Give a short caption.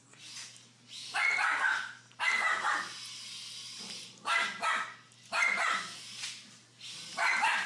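Dog barking over and over in short, sharp barks, about thirty of them, often in pairs or threes with brief pauses between. This is alarm barking at a micro RC car driven toward it.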